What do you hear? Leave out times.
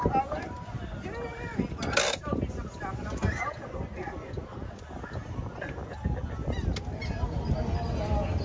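Running noise of a moving boardwalk tram with wind rumbling on the microphone.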